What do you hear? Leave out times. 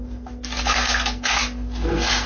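A freshly baked Flammkuchen being cut.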